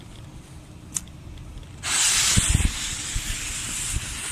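Comet 'Horrorhaus' firework fountain catching about one and a half seconds in, then spraying sparks with a steady loud hiss.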